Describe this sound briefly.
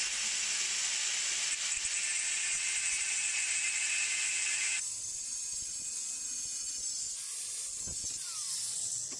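Electric angle grinder with a cutting disc cutting into a seized rear axle beam mounting nut and bolt through a car's steel floor pan. It runs in several loud bouts.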